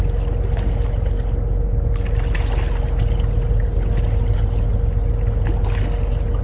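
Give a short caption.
Distant ship's machinery running across the river: a steady low rumble with a constant hum above it and a faint, steady high hiss.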